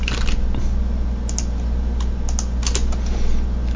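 Typing on a computer keyboard: irregular, scattered keystroke clicks.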